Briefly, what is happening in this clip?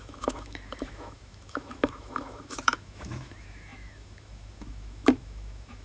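Wooden craft stick stirring slime in a drinking glass as boric acid activator is mixed in: faint, irregular wet clicks and squelches of the thickening slime, with a few louder clicks.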